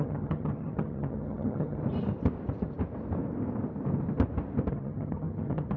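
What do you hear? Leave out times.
Fireworks finale: many aerial shells bursting in a dense, continuous barrage, a steady rumble of booms with many sharp cracks over it.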